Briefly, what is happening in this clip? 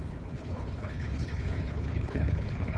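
A low, steady vehicle engine rumble that grows louder.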